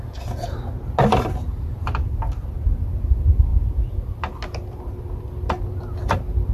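Scattered small clicks and taps as push-on wire connectors are handled and fitted onto the terminals of sealed lead-acid batteries in a plastic battery case. The loudest click comes about a second in, with another sharp one near the end.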